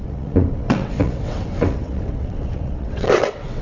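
Rubber radiator coolant hose being twisted and pulled off its radiator outlet, giving a run of sharp clicks and knocks, with a short rushing burst near the end.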